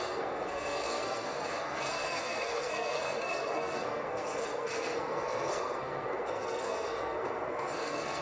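Steady loud mechanical noise: a constant rumble and hiss whose upper part swells and fades unevenly.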